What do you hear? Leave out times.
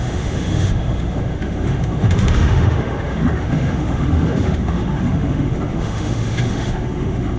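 Scuba regulator breathing heard underwater over a steady low rumble.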